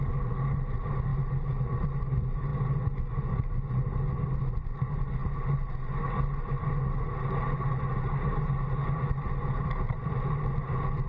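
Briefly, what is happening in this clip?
Steady wind rush and rumble on a handlebar-mounted camera's microphone from a bicycle riding at speed, with no breaks or changes.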